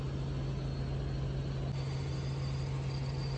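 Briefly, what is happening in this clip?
Helicopter in flight heard from inside the cabin: a loud, steady low drone of rotor and engine over a rushing hiss.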